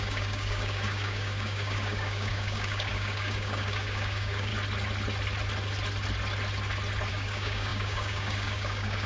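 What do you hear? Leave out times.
Steady trickling, running water of a koi pond, with a steady low hum underneath.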